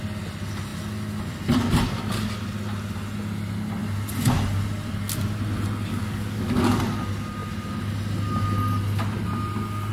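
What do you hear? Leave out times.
Diesel engine of a CAT hydraulic excavator running steadily with a low hum, broken by several sudden crashes and cracks as the barn's timbers and debris are smashed and dropped during demolition.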